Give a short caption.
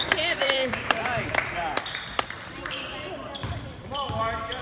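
Basketball game in a gym: a ball bouncing on a hardwood court in short sharp knocks, with indistinct shouts and chatter from players and spectators echoing in the hall.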